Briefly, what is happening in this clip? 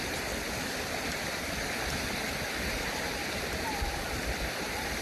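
Steady faint outdoor background noise while a person eats by hand.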